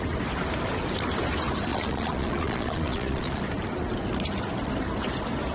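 Water lapping and splashing at a shoreline: a steady wash with many small splashes and drips scattered through it.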